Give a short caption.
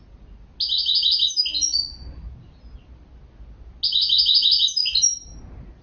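European goldfinch singing.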